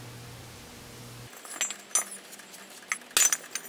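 Cast aluminium intake manifold pieces being handled and set down, clinking and knocking against each other: a handful of separate light metallic clinks, with one sharper clack about three and a half seconds in.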